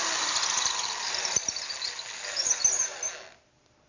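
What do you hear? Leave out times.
Corded electric hand drill running with a 6 mm bit, boring through a guide hole in a wooden jig into the rim of a wooden turning.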